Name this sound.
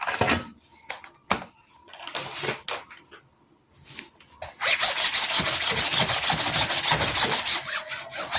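wiping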